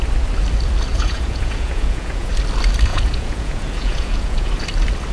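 A hooked fish splashing and thrashing at the water's surface beside a kayak as it is reeled in, in several bursts, over a steady low rumble of wind on the microphone.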